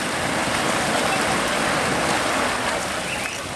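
A boiling hot spring pool bubbling and steaming: a steady, loud wash of noise.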